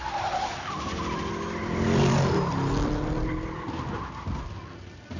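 Car engine revving through gliding pitch changes, with tyres skidding and squealing, loudest about one and a half seconds in.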